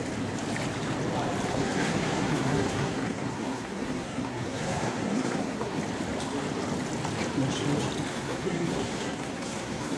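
Steady rushing and splashing of pool water, with indistinct voices in the background.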